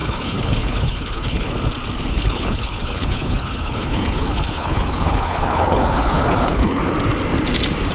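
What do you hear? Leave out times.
Wind rushing over the microphone of a handlebar-mounted camera on a fast bicycle descent, mixed with tyre noise on asphalt.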